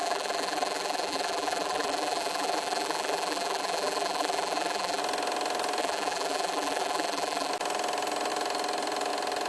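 Film projector running: a steady mechanical whir with a fine, fast clatter. It dips very briefly about seven and a half seconds in.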